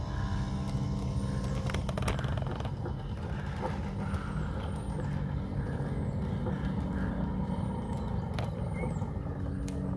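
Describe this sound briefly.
Small moped engine running.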